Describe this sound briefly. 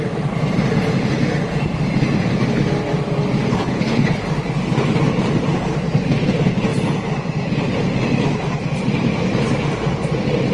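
Kanchanjungha Express passenger coaches passing at speed close by: a loud, steady rumble and clatter of wheels on the rails.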